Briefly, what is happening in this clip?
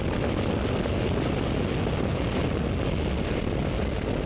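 Rushing wind and tyre roar from a car at high highway speed, buffeting the microphone.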